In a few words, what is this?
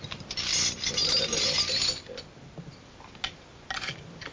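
climbing gear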